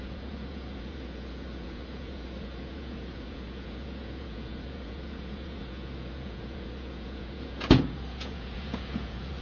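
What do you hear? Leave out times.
Ambulance engine idling with a steady low hum, broken by several loud door thumps and slams.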